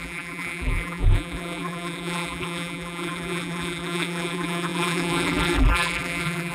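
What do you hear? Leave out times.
Suzuki KingQuad 500 ATV's single-cylinder four-stroke engine running as it is ridden along a trail, its pitch rising and falling with the throttle.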